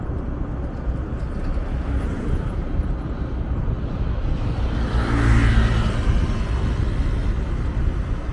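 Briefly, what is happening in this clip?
Wind rumble on the microphone and road noise from a moving vehicle.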